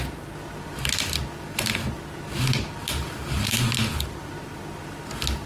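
Brose window-regulator motor from a Mercedes W124 rear door, run in about six short bursts back and forth, each a brief whir with sharp clicks. The unravelled steel cable is being worked loose from the jammed pulley.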